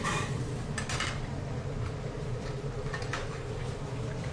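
Kitchen range hood fan running with a steady hum. A metal spatula clinks against a pan a few times: once near the start, a quick cluster about a second in, and once more past three seconds.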